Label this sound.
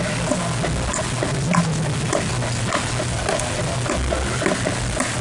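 slime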